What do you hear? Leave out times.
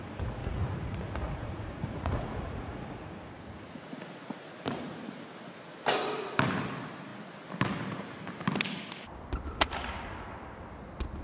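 A string of separate basketball knocks in a gymnasium: the ball bouncing on the hardwood floor and striking the backboard and rim.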